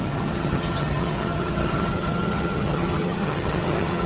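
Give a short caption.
Steady mechanical hum from stall machinery, with a few light clicks of a knife and spatula against a large steel pan of rice cake.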